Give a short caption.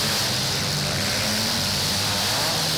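Several demolition derby cars' engines running and revving together, loud and continuous, as the cars push and spin their tires in the arena.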